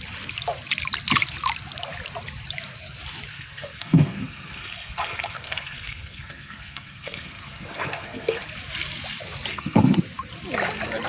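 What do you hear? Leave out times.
Water trickling and dripping from a fishing net as it is hauled by hand out of the water, with a few sharp knocks.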